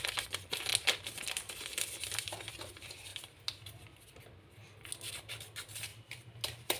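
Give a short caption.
Folded slips of lined notebook paper being unfolded by hand, crinkling and rustling in irregular spells.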